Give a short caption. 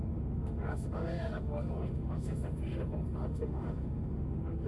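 Heavy truck's diesel engine running steadily, heard from inside the cab, with a low drone throughout. A voice comes and goes over it a few times.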